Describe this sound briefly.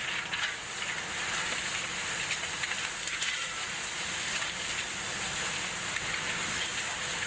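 Category 4 hurricane eyewall winds blowing through a city as a loud, unbroken rush of noise, with a few faint knocks mixed in.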